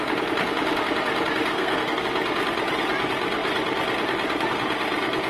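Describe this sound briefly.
Electric domestic sewing machine running steadily at speed, a fast continuous run of needle strokes as it stitches through bundled woven cord.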